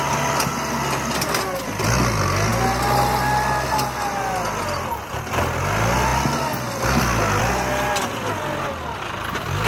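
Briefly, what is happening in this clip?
Kubota M8540 tractor's diesel engine working as its front blade pushes and levels soil.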